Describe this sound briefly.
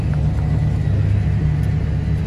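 Farm tractor engine running steadily, heard from inside the cab.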